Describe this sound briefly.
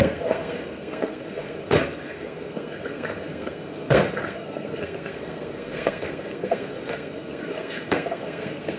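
Pizza dough being kneaded by hand on a plastic-covered counter.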